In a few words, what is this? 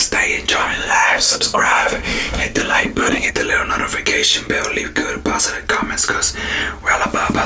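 whisper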